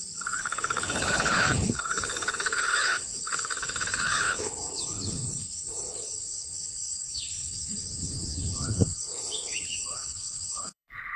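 Outdoor ambience of a steady high-pitched drone and a few short bird calls, with low rumbling handling noises and one sharp loud click about eight and a half seconds in; the sound drops out abruptly near the end.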